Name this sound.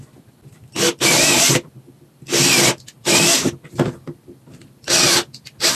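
drill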